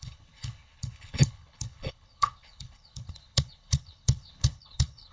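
Food being struck on a wooden board with a hand-held object, in steady knocks about three a second that grow louder about halfway through. A small bird chirps in quick falling notes in the background.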